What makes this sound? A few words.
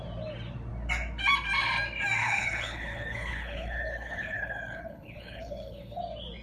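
junglefowl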